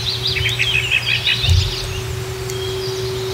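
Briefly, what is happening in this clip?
Wild birds singing almost without pause in quick chirping phrases, over a steady faint hum. Soft knocks and rubbing come from hands working a wooden hatchet handle on a board.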